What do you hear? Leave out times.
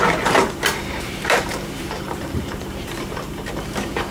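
Hard plastic clicks and knocks as the top shell of a Polaris 380 pool cleaner is pressed onto its body and the unit is handled.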